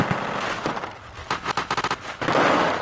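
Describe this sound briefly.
Bagged ice cubes poured into a plastic kiddie pool, clattering and crackling.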